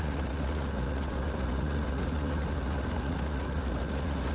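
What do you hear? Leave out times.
Hirth 3202 two-stroke engine of a HyTek Hurricane ultralight running steadily in flight, with air rushing past the open cockpit.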